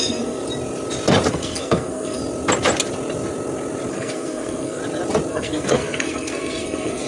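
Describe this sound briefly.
Metal clanks, knocks and rattles from hand work on a stripped car body.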